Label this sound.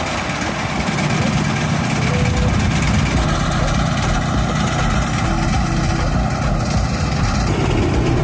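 rice thresher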